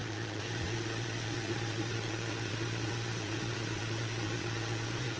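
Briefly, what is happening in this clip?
A steady low mechanical hum with a faint hiss, unchanging throughout.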